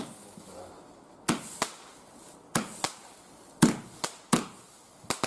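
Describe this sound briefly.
Multi-shot firework going off in a quick run of about twenty sharp bangs, irregularly spaced and often in close pairs, as it fires stars into the sky.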